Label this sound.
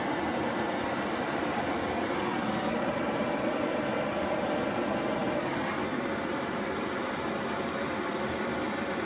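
Stirling engine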